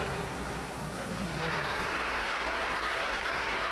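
Traffic noise of buses running on a street. About halfway through, the sound changes to a steadier, hissier noise.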